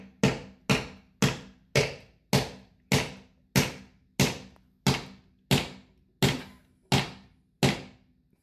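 Claw hammer driving a nail into a wooden kit piece: about fourteen steady, evenly spaced strikes, roughly one and a half a second and slowing slightly toward the end, each with a short ring.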